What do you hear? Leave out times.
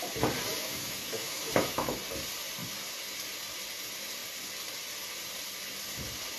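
Cut pumpkin frying in a sofrito in a pan.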